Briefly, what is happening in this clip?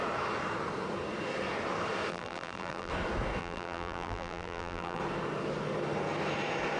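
Boeing 737-800's twin CFM56-7B turbofan engines at low taxi thrust as the airliner taxis after landing.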